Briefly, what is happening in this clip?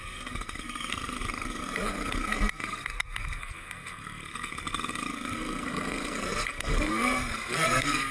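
Dirt bike engine heard from the rider's helmet camera, revving up and falling back again and again as the bike accelerates and shifts around a motocross track.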